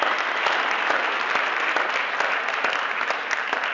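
Audience applauding loudly: dense, steady clapping from a large crowd.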